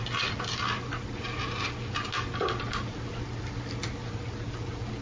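A cat pawing and nosing at a plastic food-tree feeder: dry treats and kibble rattle and click against the plastic tiers, with a fuller knock about two seconds in. The clicking stops about two and a half seconds in.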